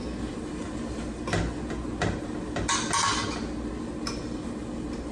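A few scattered light clicks and taps as pieces of cut sausage are dropped by hand into a stainless steel pot, with a sharper double clack about two and a half seconds in.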